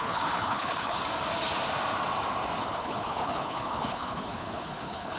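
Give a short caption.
Five-gang reel mower running steadily as it is towed across the grass, its spinning reels making a continuous mechanical whir and clatter.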